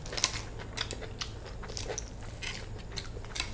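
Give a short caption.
Close-up chewing and mouth sounds of a person eating turmeric rice and chicken bhuna by hand, with many scattered short, sharp clicks and smacks.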